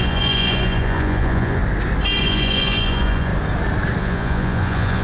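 Gloved punches on a heavy punching bag, with one sharp hit right at the end. Before it come two short high-pitched squeaks, about half a second and two seconds in.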